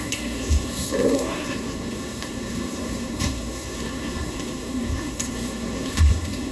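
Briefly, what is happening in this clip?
Chef's knife slicing through an onion onto a cutting board, with a few sharp knocks of the blade on the board.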